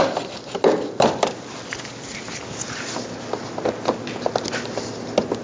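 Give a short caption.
Plastic push-pin retainer clips on a car's bumper underside and wheel-well liner being pried out with clip removal pliers: scattered, irregular sharp clicks and snaps of plastic and pliers.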